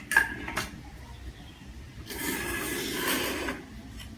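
Hand work on newly laid ceramic floor tiles: a few light clicks, then a rubbing scrape lasting about a second and a half.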